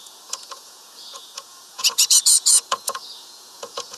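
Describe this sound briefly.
Great tits pecking among sunflower seeds on a feeder tray: sharp clicks and taps, coming in quick runs.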